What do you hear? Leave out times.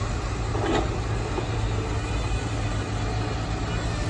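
Diesel engines of hydraulic excavators and dump trucks running steadily, a continuous low drone.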